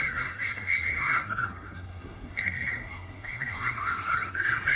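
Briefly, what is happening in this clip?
Birds chattering and squawking in long runs of rapid calls, broken by a few short pauses, over a low steady hum.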